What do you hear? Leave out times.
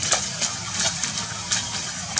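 Young macaques splashing as they wade and scuffle in a shallow puddle: a scatter of short, sharp splashes over a steady low hum.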